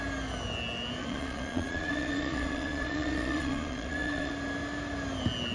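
Electric mixer running steadily, its beater working through thick frosting. The motor hum wavers slightly up and down in pitch, with a small tick about one and a half seconds in and another near the end.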